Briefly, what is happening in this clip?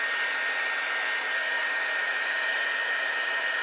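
Craft heat gun blowing steadily while it dries a watercolour-wet paper doily.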